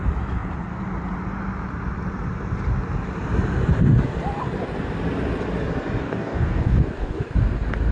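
Wind buffeting the phone's microphone outdoors: a steady low rumble, with a louder thump about three and a half seconds in and a few more near the end.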